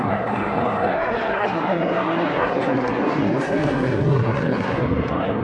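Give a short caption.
F-22 Raptor's twin F119 jet engines, a loud continuous roar as the jet flies its power loop overhead.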